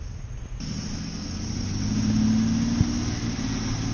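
School bus engine running with a low, steady rumble that grows louder over the first couple of seconds and then holds steady. A sharp click comes just before it.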